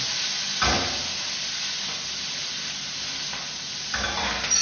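Smoked tofu cubes and sliced Brussels sprouts sizzling steadily in hot oil in a frying pan, freshly added. A knock of the pan about a second in and a short metallic clatter near the end as the pan is tossed and stirred.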